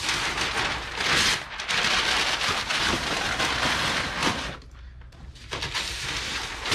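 Brown kraft packing paper being crumpled and stuffed into a cardboard shipping box, a dense crinkling that pauses briefly about four and a half seconds in and then starts again.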